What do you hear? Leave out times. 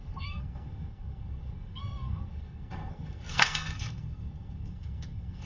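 Kittens mewing during a play-fight.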